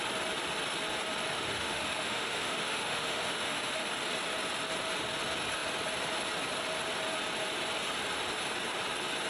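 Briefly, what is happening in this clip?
Steady turbine noise with a constant whine, unchanging throughout, from a jet turbine running on an airfield flight line.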